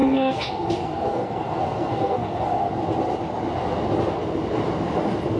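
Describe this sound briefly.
Steady running noise of a JR E233-7000 series electric commuter train, heard from inside at the front of the train: an even rumble of wheels on rails.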